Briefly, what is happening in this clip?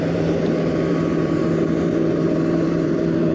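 Motorboat engine droning steadily on the water, a held hum of several tones that starts abruptly and stays level.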